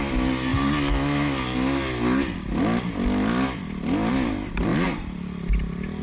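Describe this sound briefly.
Yamaha YZ250F dirt bike's single-cylinder four-stroke engine under riding load, revving up and down again and again as the throttle is worked through the sand.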